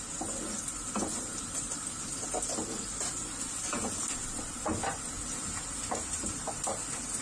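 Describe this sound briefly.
Small kitchen knife peeling strips of skin off an eggplant: irregular light clicks and scrapes of the blade against the skin, over a steady high hiss.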